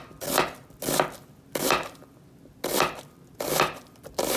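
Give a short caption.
Chef's knife chopping an onion on a cutting board.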